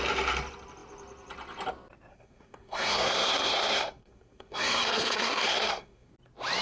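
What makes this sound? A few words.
drill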